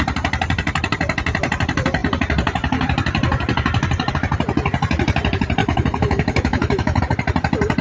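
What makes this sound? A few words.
boat engine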